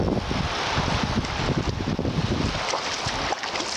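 Wind buffeting the microphone in loud, irregular low rumbles.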